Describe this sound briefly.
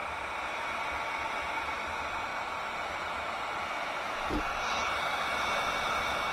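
Heat gun blowing steadily over a soft-plastic bait mold: an even rush of air with a faint motor whine.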